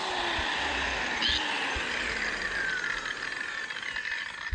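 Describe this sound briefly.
Angle grinder cutting a kerf into the brick chimney's mortar joint, a loud high whine whose pitch dips and recovers as the blade loads in the mortar.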